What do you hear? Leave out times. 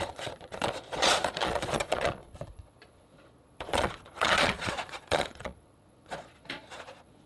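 A cardboard Funko Pop box and its clear plastic tray being handled and opened.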